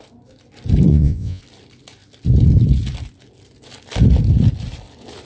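Hands crinkling and peeling a thin protective wrap off an action-camera mount, in three louder bouts of rustling.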